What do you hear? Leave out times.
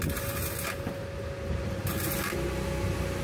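Electric arc welding on a truck's exhaust pipe.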